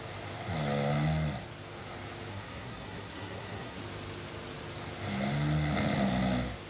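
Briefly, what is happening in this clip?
A man snoring in his sleep.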